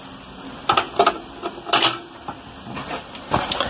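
A few scattered light clicks and taps from small items being handled on a desk, the loudest about two seconds in, over faint room tone.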